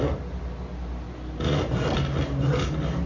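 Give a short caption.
Hand saw cutting down along the grain of an upright wooden block clamped in a bench vise. A few separate starting strokes come first.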